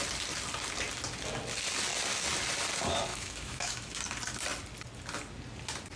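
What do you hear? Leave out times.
Special-effects makeup and plastic wrap being peeled and pulled off skin.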